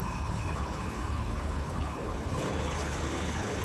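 A steady low rumble with faint steady hum tones above it, like a running engine.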